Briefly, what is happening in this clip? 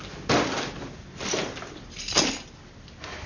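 Groceries and plastic bags being handled on a kitchen counter: four short rustles and knocks.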